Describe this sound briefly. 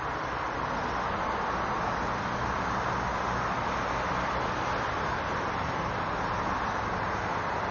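City street traffic ambience.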